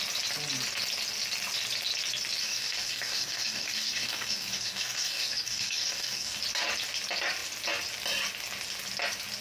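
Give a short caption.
Sliced onions sizzling in hot oil in an aluminium wok, with a metal spatula clinking and scraping against the pan at irregular intervals as they are stirred.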